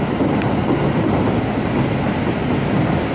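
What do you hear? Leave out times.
Seibu 2000 series electric train running along the line, heard from inside the front car: a steady rumble of wheels on rails with occasional sharp clicks as the wheels pass over rail joints.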